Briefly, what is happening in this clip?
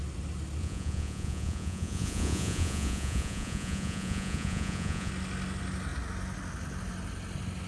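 City road traffic: a steady drone of car engines and tyres.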